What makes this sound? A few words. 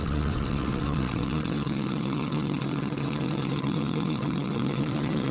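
race car engine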